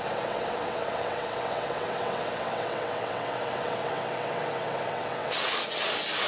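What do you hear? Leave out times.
Compressed-air gravity-feed spray gun hissing as paint is sprayed onto a car body.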